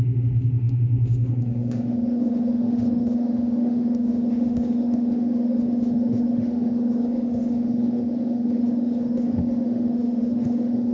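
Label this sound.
hum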